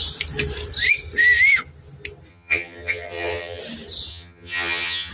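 A person whistling: a quick rising note, then a longer wavering note, both high-pitched. Scattered sharp clicks and taps follow.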